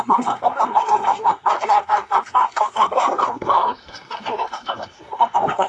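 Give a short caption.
Domestic chickens clucking steadily and rapidly, many calls overlapping.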